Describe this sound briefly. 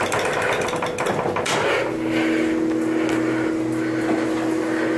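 Otis hydraulic elevator running.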